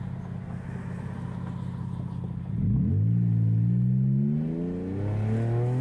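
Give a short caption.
Chrysler 3.6-litre V6 running with its exhaust cutouts right after the catalytic converters, heard from inside the cabin.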